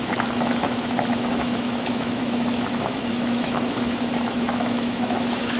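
Guinness-stout braising liquid with short ribs and vegetables at a boil in an uncovered enamelled cast-iron Dutch oven: steady bubbling with faint pops. A low steady hum runs underneath.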